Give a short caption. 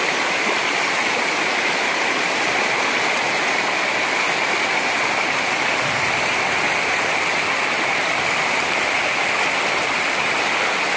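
Muddy river swollen by heavy rain, its floodwater rushing steadily over rocks.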